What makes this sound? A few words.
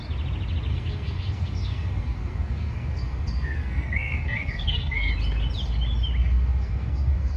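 wind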